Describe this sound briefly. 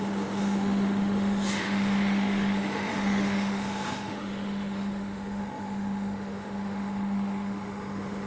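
Steady hum of V-process moulding-line machinery.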